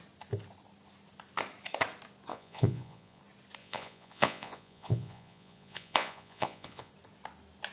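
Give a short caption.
Tarot cards being drawn from the deck and laid down on a cloth-covered table: irregular papery flicks and light taps.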